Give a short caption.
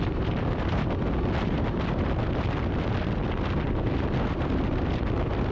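Steady wind rushing over the microphone of a Can-Am Ryker 900 three-wheeler riding at speed, with the bike's three-cylinder engine running underneath.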